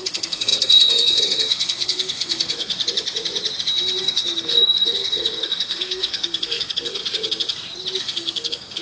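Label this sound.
cricket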